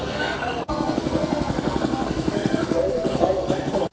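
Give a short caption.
Street rally crowd: loud overlapping voices, one man talking into a handheld microphone, with vehicle horns honking.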